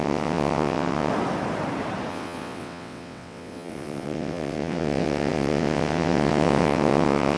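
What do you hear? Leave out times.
Ocean waves washing on a shore: a steady surf noise that rises and falls in slow swells, three in all.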